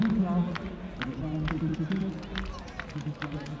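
Voices talking with sharp handclaps about two or three times a second: spectators' rhythmic clapping as a long jumper sets off on her run-up.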